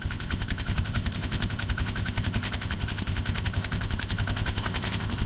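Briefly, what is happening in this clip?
Tractor engine running steadily, each firing pulse distinct over a low rumble.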